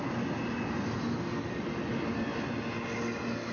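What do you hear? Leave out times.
Double-stack intermodal freight train's container well cars rolling past close by: a loud, steady rumble of steel wheels on rail.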